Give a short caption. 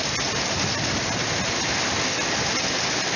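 Heavy rain pouring steadily in a thunderstorm.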